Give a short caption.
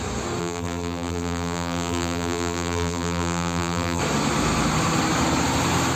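Heavy diesel concrete mixer trucks driving past in road traffic.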